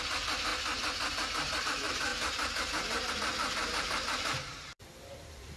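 A BMW 1 Series (E87) engine is cranked over by its starter motor in a fast, even pulsing rhythm for about four and a half seconds without catching, then the cranking stops suddenly. The crash-damaged car won't start.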